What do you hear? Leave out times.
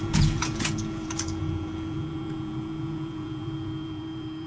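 Cessna 208 Caravan's Pratt & Whitney PT6A turboprop heard from the cockpit as it winds down after shutdown.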